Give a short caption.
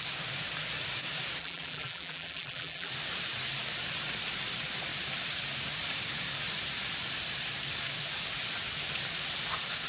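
Steady rain falling on rocks and foliage: an even hiss, with a few sharp ticks scattered through it.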